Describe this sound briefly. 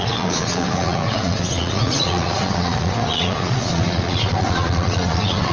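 Many caged pet birds, budgerigars among them, chirping and squawking all at once in scattered short calls.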